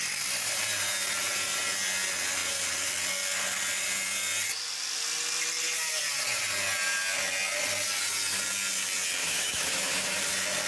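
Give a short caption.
Angle grinder with a cutting disc cutting into the rusted steel rear chassis of a Land Rover Defender 110, a loud continuous grinding screech.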